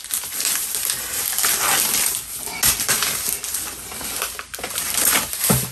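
Plastic packaging crinkling and rustling as it is handled and pulled away, with scattered small clicks and one sharper knock about two and a half seconds in.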